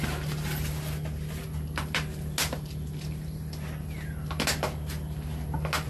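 Plastic wire molding cover being pressed and snapped onto its base channel by hand: about six sharp plastic clicks at irregular spacing.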